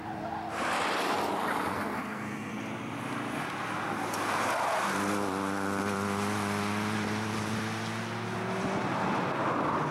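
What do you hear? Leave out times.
Nissan Sunny hatchback's engine revving hard and falling back again and again as it is driven fast through the track's turns, its pitch climbing through each gear and dropping at the shifts, with bursts of tyre noise.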